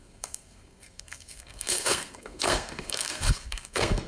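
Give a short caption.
Hands squeezing, stretching and folding green clay-mixed slime, making irregular sticky crackles and clicks, with two short pauses in the handling.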